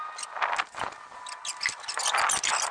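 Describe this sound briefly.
Greenlee hydraulic pipe bender being pumped by hand: the pump handle and linkage squeak and click with each stroke, with scattered sharp metal taps and creaks as the pipe is put under load.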